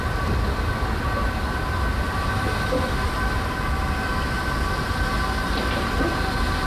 Van der Kunstraat, Den Haag, Nederland - Sounding tiles (Parking deck, Megastores)
The tiles on the parking deck of the Megastores in The Hague are loose, separated by rubber elements. This causes a nice sound when driven over.
17 December, ~16:00